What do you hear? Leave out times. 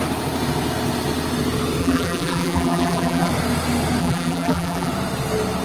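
Kato SR-250SP-V rough-terrain crane's diesel engine running under load as its hydraulics swing the superstructure and raise the boom during a function test. The engine drone is steady, with its low note shifting several times as the controls are worked.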